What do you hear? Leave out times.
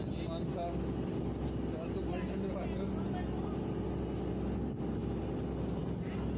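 A motor running steadily and loudly close by, a continuous low drone with no change in pace, with indistinct voices over it.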